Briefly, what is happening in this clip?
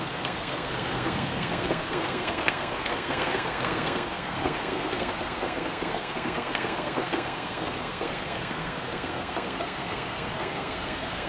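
Heavy rain pouring down in a steady hiss.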